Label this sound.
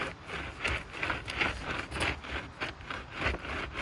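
digging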